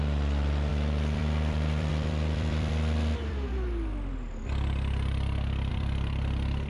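Swaraj 960 FE tractor's diesel engine running hard under load with a steady drone. About three and a half seconds in its pitch falls away for about a second, then it runs steady again until it eases off near the end.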